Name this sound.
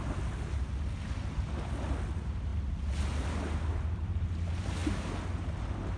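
waves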